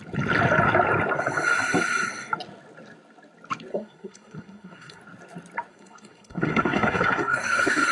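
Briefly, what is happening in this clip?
Scuba diver breathing through a regulator underwater.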